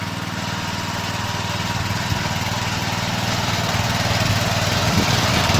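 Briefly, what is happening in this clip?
Ugra walk-behind tractor's engine running steadily as it pulls a fan-type potato digger through the soil, getting gradually louder as it comes closer.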